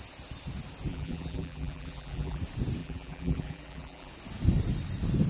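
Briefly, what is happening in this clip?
A steady, high-pitched insect chorus from the wooded banks of a summer reservoir, running without a break.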